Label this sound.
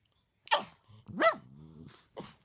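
dog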